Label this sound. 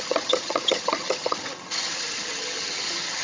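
bowl and utensil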